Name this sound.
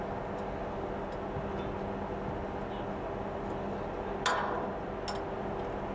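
ship machinery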